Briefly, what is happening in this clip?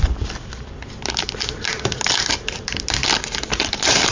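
Foil wrapper of a Donruss football card pack being torn open and crinkled, in several bursts of crinkling as the cards are slid out.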